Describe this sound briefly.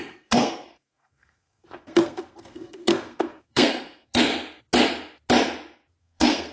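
Leather being worked by hand on a wooden bench.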